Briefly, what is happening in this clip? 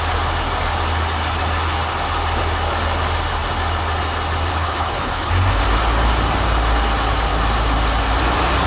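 Diesel engine of a rail track maintenance vehicle running steadily.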